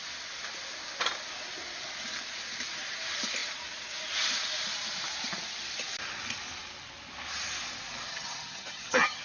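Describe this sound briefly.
Chopped water lily stems sizzling in mustard oil in a metal karai while a flat metal spatula stirs them, with a few sharp clinks of the spatula against the pan.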